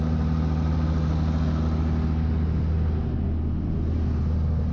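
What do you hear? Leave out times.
Deutz-Fahr tractor's diesel engine running steadily, heard from the cab.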